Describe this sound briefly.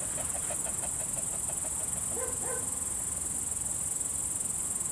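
A continuous high-pitched chorus of night insects, crickets, chirring without a break.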